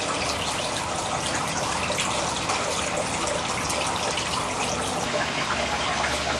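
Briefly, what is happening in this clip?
Small wall-mounted stone fountain running, water steadily trickling and splashing into its basin.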